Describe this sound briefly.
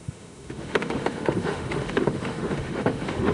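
Water splashing and gurgling along a pedal-driven Hobie kayak as it moves, with scattered light knocks.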